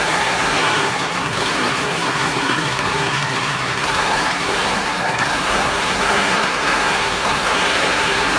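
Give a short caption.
Old Kinetic Honda scooter's small two-stroke engine running just after a hard kickstart, idling with its pitch rising and falling several times as the throttle is worked.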